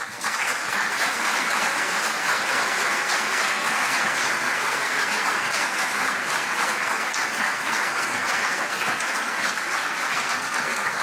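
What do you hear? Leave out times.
Audience applauding in a concert hall.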